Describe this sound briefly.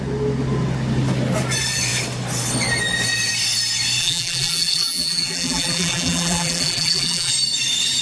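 CrossCountry Class 221 Voyager diesel multiple unit pulling out and passing close by, its underfloor diesel engines running with a steady low hum while its wheels squeal in high, wavering tones.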